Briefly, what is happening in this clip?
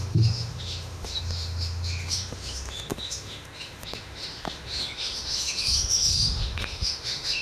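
Small birds chirping again and again, with short high calls throughout, over a low hum.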